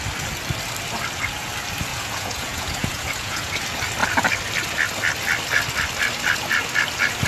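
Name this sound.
duck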